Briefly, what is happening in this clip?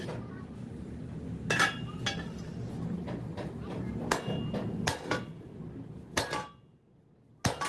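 Steel wheel rims clanking as they are moved about.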